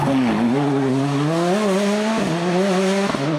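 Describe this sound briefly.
Rally cars passing at speed one after another on a gravel stage: engines revving hard, rising and falling in pitch through gear changes and lifts, with tyres scrabbling and spraying loose gravel.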